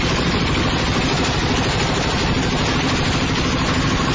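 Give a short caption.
Coconut husk decorticating machine (coir fibre and cocopeat separator) running, a loud steady mechanical din with a low hum as it shreds husks into fibre.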